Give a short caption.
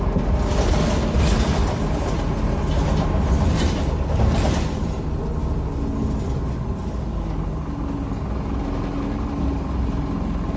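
Inside a Scania OmniCity city bus in service: the engine runs with a low rumble under knocks and rattles of the body.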